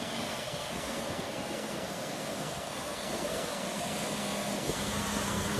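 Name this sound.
semi truck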